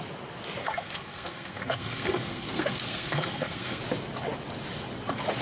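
Small waves lapping and slapping irregularly against the hull of a small boat, over a steady hiss of wind.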